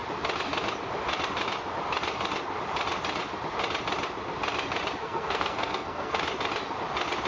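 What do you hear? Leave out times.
Diesel locomotive-hauled passenger express passing at speed.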